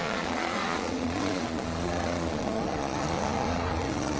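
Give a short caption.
A formula offroad car's 572 cubic-inch Chevy big-block V8, fed with nitrous, revving hard up and down, its pitch rising and falling again and again, as the car climbs a steep dirt slope.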